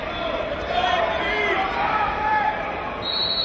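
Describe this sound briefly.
Crowd chatter echoing in a gymnasium during a wrestling bout.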